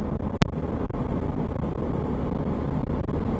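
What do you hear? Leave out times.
A car driving along a paved road, heard from inside the cabin: a steady low rumble of engine and tyre noise. Scattered sharp clicks occur at irregular moments.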